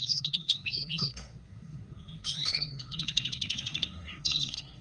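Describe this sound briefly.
Domestic canary singing.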